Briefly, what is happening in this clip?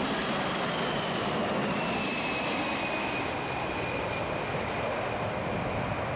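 Jet engines of a Boeing 747 on landing approach passing close overhead.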